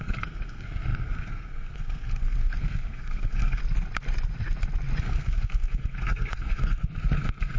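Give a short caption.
Mountain bike riding fast down a rocky gravel trail: a continuous rumble of tyres and wind on the microphone, with scattered rattles and knocks from the bike over the stones.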